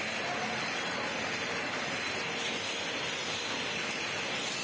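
Tinsel garland-making machine running, a loud, steady mechanical whir and rattle with no pauses.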